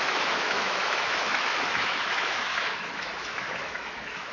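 Audience applauding, a dense steady clapping that eases off about three seconds in.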